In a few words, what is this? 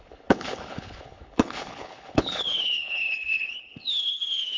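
firework cake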